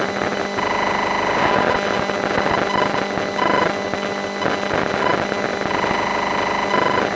Electromagnetic field recorded inside a gsm antenna machinery. Communications are encrypted and impossible to decode only with a small recorder.
Court-St.-Étienne, Belgium, 16 March, 12:05